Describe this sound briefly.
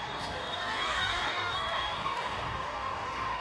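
Volleyball gym ambience: a steady murmur of spectator voices and court noise, with a few sharp knocks of ball or hand contact.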